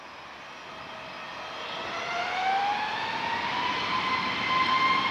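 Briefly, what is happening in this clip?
Boeing 737 turbofan engines spooling up for takeoff.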